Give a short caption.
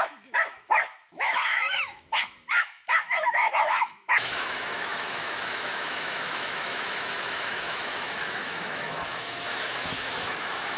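A dog barks rapidly in a string of short barks.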